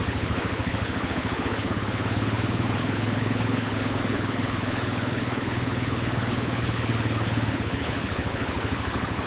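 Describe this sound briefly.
ATV engine idling steadily.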